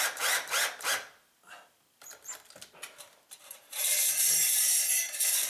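Cordless drill-driver driving square-drive drywall screws through a grab bar's mounting flange into drywall and wood: a few short trigger bursts at first, then a pause with small clicks, then a steady run of about two seconds from around three and a half seconds in.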